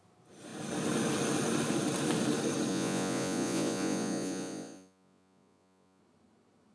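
Sizzling hiss of grilled meat with fine crackle, fading in and cutting off after about four seconds.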